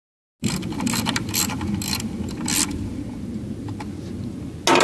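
A small hand wrench working the grease fitting on a mini excavator's track tensioner, loosened to bleed off track tension. A few short metal scrapes are followed near the end by a sharp metallic clack.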